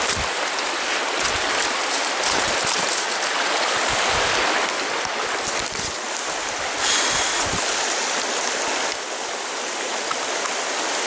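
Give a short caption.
A shallow, rocky river rushing steadily over stones. Over the first part come low bumps and rustling from the camera being carried through undergrowth.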